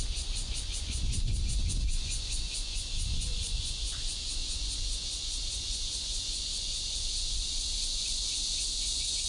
Dayuan Dist., Taoyuan City - Near the airport
Near the airport, traffic sound, Cicada cry, MRT train passes, The plane took off